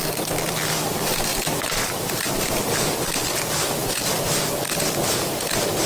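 Fixed-blade bushcraft knife shaving thin curls off a dry pine stick: a string of short, irregular scraping cuts, one or two a second, growing sparser near the end.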